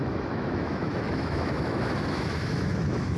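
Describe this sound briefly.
Wind buffeting the microphone of a motorcycle riding at highway speed, with the rush of the bike and road underneath.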